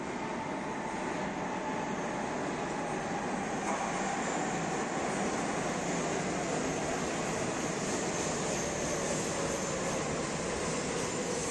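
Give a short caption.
Madrid Metro series 5000 train running into an underground station platform.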